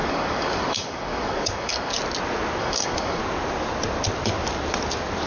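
Fallkniven A1 knife blade digging and prying into a dry, weathered log: a string of short, sharp cracks and snaps of splintering wood, the loudest about half a second in.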